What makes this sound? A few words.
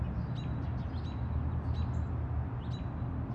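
songbird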